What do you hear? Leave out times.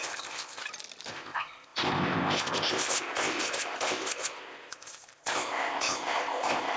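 Rapid gunfire in a series of cut-together bursts: shotgun shots.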